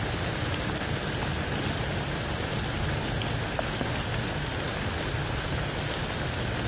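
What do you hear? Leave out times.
Steady rain falling under a tree: an even hiss of rain with scattered sharper ticks of single drops.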